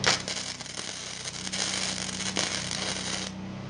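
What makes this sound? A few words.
welding arc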